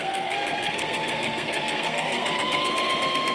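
Electric sewing machine running at speed: a motor whine that climbs slowly in pitch, with a fast, even ticking of the needle stroke. It cuts off suddenly just before the end.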